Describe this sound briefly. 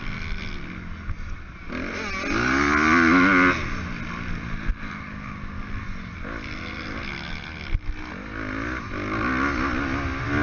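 On-board dirt bike engine at race pace, the revs repeatedly climbing high and dropping back as the rider works the throttle and gears. Rough wind noise and frequent knocks run under it.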